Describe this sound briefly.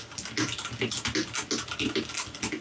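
Typing on a ten-year-old FILCO Majestouch Ninja TKL mechanical keyboard with Cherry MX Red linear switches.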